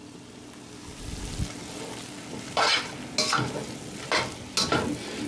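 Potato and fenugreek sabzi sizzling faintly in a stainless steel pan, then a spatula scraping and stirring it against the pan, about five strokes in the second half.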